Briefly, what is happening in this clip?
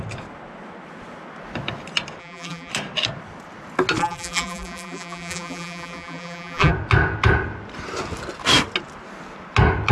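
Hand tools clinking and knocking against metal as wrenches and sockets are picked up and set down on a dozer track during a hydraulic cylinder rebuild. The clinks are scattered and irregular.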